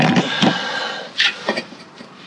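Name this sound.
spray can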